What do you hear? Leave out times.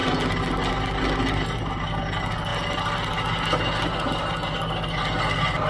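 Kioti CK3510SE compact tractor's diesel engine running steadily with a mechanical rattle.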